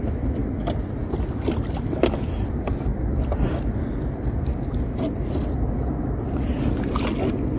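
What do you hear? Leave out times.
Steady low rumble with scattered light clicks and knocks in a small fishing boat.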